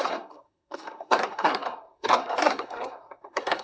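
Thin clear plastic bottle being handled and squeezed in the hands: a run of short, irregular crackles and knocks.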